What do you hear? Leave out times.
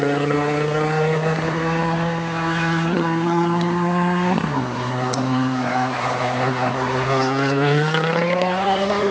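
Sports car engine accelerating hard through the gears.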